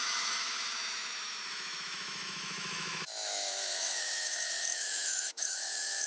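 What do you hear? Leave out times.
Power drill with a flat spade bit boring a large hole into a log, the motor whining steadily as the bit chews the wood.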